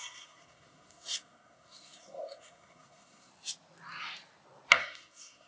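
Graphite pencil scratching on paper as it writes cursive letters: a series of short, separate strokes, with a sharp tick about five seconds in that is the loudest sound.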